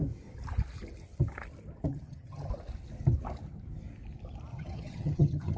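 Small wooden boat moving through calm water, with low knocks and splashes of water against the hull at uneven intervals of about a second, the loudest about three and five seconds in.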